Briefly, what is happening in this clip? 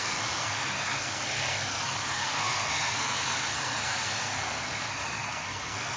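Handheld hair dryer blowing steadily to dry a freshly sprayed coat of clear leather lacquer, with a faint steady high whine. The rush of air swells and eases a little as the dryer is swept over the seat.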